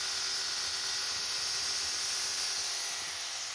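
Bosch GSA 1300 PCE corded reciprocating saw running at full speed, apparently with the blade free, during a test run after servicing. The motor gives a steady high whine over an even mechanical rattle.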